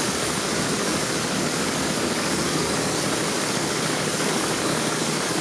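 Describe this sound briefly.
BK-117 twin-turbine helicopter running on the ground with its rotors turning: a steady, loud rush of turbine and rotor noise.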